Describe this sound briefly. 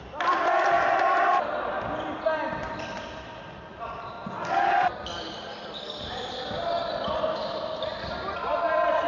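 Basketball game sound in a reverberant sports hall: a ball dribbling and players' voices.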